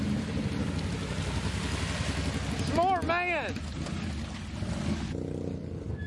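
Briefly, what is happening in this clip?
Can-Am Outlander XMR 850 ATV's V-twin engine revving hard through deep mud, its pitch rising and falling with the throttle as the tires churn and sling mud.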